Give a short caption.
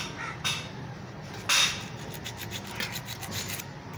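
A few sharp clicks and knocks.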